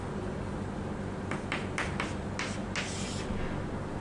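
Chalk writing on a blackboard: a quick run of about six sharp taps as symbols are written, then a short scratching stroke as a line is drawn.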